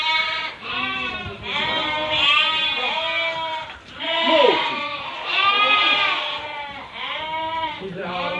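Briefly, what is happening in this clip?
A flock of sheep bleating, many calls overlapping almost without pause.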